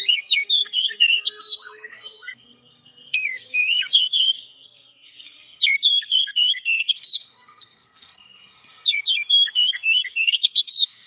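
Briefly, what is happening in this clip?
Oriental magpie-robin singing.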